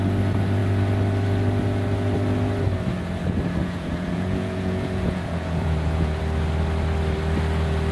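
Motorboat engine running steadily, its pitch shifting a little about two and a half seconds in and again about halfway through.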